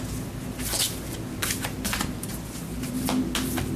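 A deck of oracle cards being shuffled by hand: a handful of light, irregular card clicks and slaps.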